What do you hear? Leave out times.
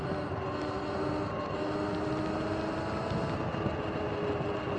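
Sur-Ron electric dirt bike under way: the electric drive's whine in several tones that drift slowly up and down with speed, over steady wind and road noise.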